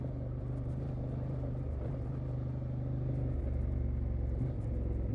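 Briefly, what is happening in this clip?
Honda XL750 Transalp's 755 cc parallel-twin engine running under way on a gravel road. Its note rises steadily as the bike accelerates.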